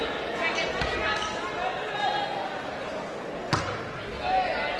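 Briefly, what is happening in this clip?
Indoor volleyball rally in an echoing gymnasium: several sharp smacks of the ball being hit, among players' and spectators' voices calling out throughout.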